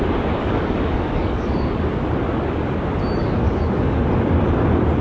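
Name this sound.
volcanic eruption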